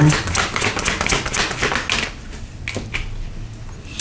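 A deck of tarot cards being shuffled by hand: a quick run of card-flicking clicks for about two seconds, thinning out and stopping near the end.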